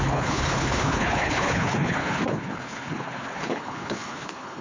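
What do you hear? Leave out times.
A motor vehicle going past.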